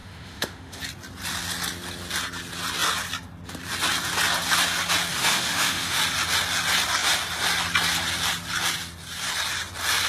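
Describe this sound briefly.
Diamond-pattern concrete hand float rubbed back and forth over a fresh concrete slab: repeated gritty scraping strokes as it grinds the surface down and fills the holes.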